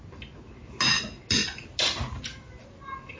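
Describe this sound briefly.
A man eating with a spoon.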